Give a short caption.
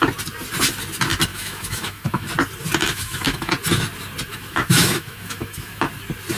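Irregular knocks, clicks and short rubbing scrapes of wooden box parts and a metal rod being handled and set down on a wooden workbench.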